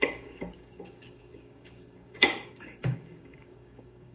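Metal vegetable peeler scraping strips of skin off a raw potato: a handful of short, irregular scrapes, the loudest about two and a half seconds in.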